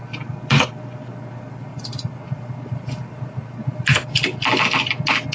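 Computer keyboard keys pressed: a single click about half a second in, then a quick run of about half a dozen keystrokes in the second half, including Tab and Backspace struck three times.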